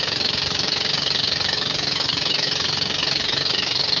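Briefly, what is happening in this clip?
Engine of a motorized bangka outrigger boat running steadily under way, a constant rapid chugging drone with a steady high hiss over it.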